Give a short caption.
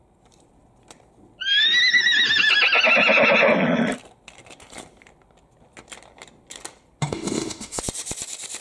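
Plastic toy train engine pushed along a tabletop.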